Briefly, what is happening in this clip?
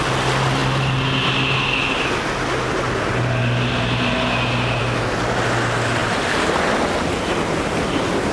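Surf washing onto a sandy beach, a steady rush of water with wind on the microphone.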